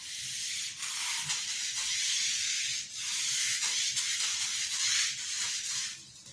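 Handheld whiteboard eraser rubbed across a whiteboard, wiping off marker writing: a steady rubbing noise that stops about six seconds in, followed by a soft knock near the end.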